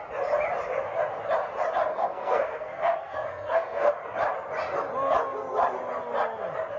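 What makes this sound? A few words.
dogs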